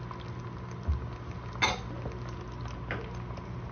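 Container knocking against a bowl as pieces of smoked fish are tipped in: a dull thump about a second in, a sharp clink just before two seconds, and a lighter knock about three seconds in, over a steady low hum.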